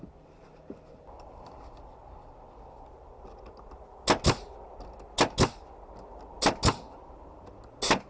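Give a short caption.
Pneumatic nail gun firing nails into wooden boards.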